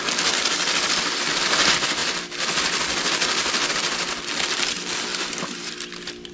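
Paper towels and wood-shaving bedding being crumpled and rustled by hand: a dense, continuous crinkling crackle that fades away near the end.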